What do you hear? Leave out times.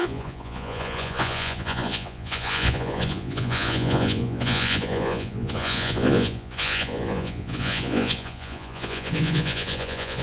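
Woodworking router in a router table running steadily with a high, even whine while routing grooves with a bowl-bottom bit.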